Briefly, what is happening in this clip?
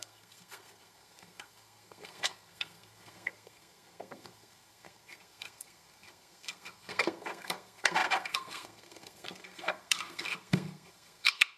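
Scattered clicks, taps and clatter of small metal and plastic tractor parts and hand tools being handled as a control knob and cover fasteners come off.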